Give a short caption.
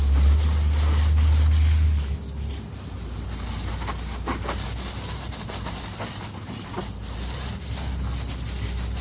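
Water hissing from a garden hose as it sprays the quad bike's body and wheels, with stretches of low rumble coming and going.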